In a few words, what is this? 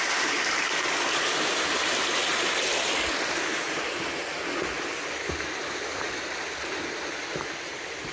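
stream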